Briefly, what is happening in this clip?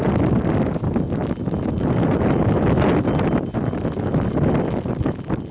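Outdoor background noise over several cut-together shots.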